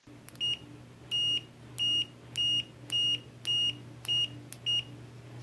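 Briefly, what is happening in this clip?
Fluke 17B+ multimeter's continuity beeper sounding as the test probe tips are tapped together: about eleven short beeps of one high tone, some brief and some held a little longer. Each beep matches one touch of the probes, the meter's fast continuity response.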